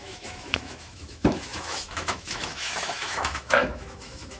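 Wax crayon being scribbled on paper in quick short strokes, a dry scratching that comes in a dense run of strokes after about a second and a half. There is a soft thump and rustle as the paper sheet is turned on the table at the start of the run.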